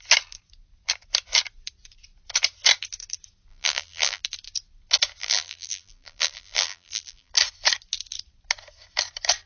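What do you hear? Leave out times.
Cartridges being unloaded from a gun magazine, metal clicking as each round comes out.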